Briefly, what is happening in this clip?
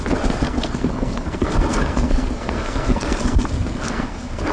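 Mountain bike rolling along a dirt trail: a steady rumble of tyres on the ground, broken by many irregular knocks and rattles as the bike goes over roots and rocks.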